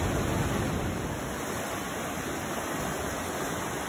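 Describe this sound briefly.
Steady rushing roar of a waterfall and whitewater pouring through a narrow limestone gorge.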